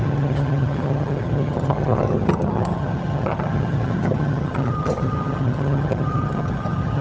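Irregular metal clicks and clinks of a socket wrench and combination wrench on a car battery terminal bolt as a terminal clamp is tightened onto the negative post, over a steady low hum.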